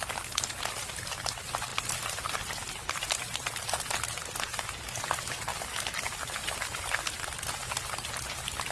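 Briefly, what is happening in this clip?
Rain and running water: a steady fine hiss made of a dense patter of small drops.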